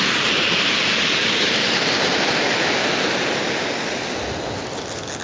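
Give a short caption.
Surf breaking on a shingle beach.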